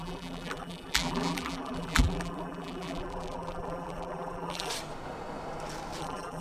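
Restaurant kitchen noise: a couple of sharp knocks over steady background noise, with a brief hiss about five seconds in.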